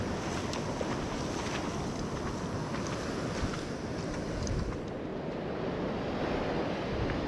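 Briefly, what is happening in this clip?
Wind buffeting the microphone over the steady rush of breaking surf.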